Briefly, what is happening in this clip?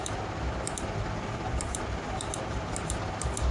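Computer mouse buttons clicking.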